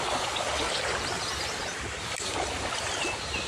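Shallow creek water running steadily, with two sharp clicks from the spinning reel being handled; the louder click comes about two and a half seconds in.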